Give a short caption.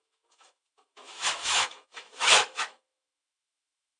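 Metal chassis of a Hameg HM303 oscilloscope being slid out of its metal case: soft rubbing and short scrapes of metal on metal.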